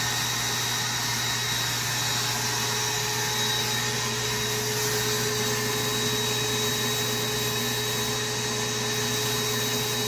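Sandblasting cabinet in use: the blast gun gives a steady, unbroken hiss of compressed air and abrasive against a 10-inch diesel exhaust tip. The sound cuts in abruptly a fraction of half a second in.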